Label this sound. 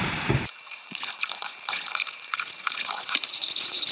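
rustling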